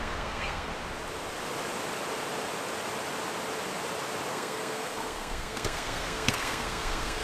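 Mountain creek rushing and cascading over rocks, a steady rush of water. About six seconds in, a few sharp clicks and knocks come in over it.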